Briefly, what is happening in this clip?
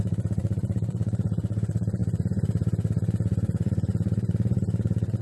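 Tuned Yamaha LC135 V1 ('spec 62' build) single-cylinder four-stroke engine and exhaust running while the bike is ridden slowly.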